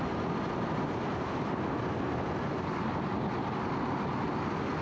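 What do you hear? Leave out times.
Racing kart engine running hard, heard from onboard the kart, its revs rising and falling through the corners.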